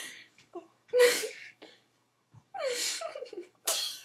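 About four short, breathy bursts of human voice with silent gaps between, one of them sliding down in pitch: snorts, gasps and stifled laughs rather than words.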